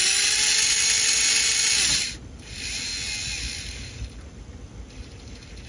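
Small electric motor and worm-gear drive of an HO scale 0-4-0 steam locomotive model running with a steady high whine, no longer rubbing now that the end of the motor shaft has been filed down; it cuts off suddenly a little over one and a half seconds in.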